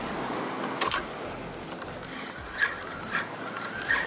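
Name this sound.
fishing reel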